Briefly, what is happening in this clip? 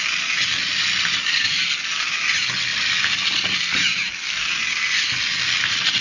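Toy car's motor and plastic gears whirring steadily as it drives across a wooden tabletop.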